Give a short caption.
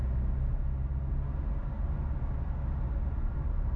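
A car driving in traffic: a steady low rumble of engine and road noise, with the engine tone shifting a few times as the speed changes.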